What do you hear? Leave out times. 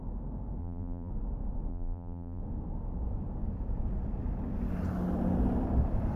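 Car driving on city streets: a steady low rumble of road and engine noise.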